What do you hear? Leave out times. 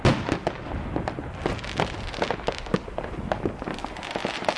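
Many fireworks and firecrackers going off together in quick succession.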